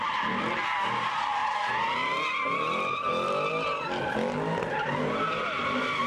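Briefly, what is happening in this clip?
Chevrolet SS sedan's V8 revving up and down over and over as it spins donuts, its rear tyres squealing without a break.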